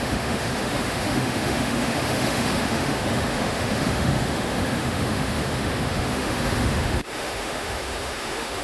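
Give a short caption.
Sea surf breaking and washing over shoreline rocks, a steady rushing with wind rumbling on the microphone.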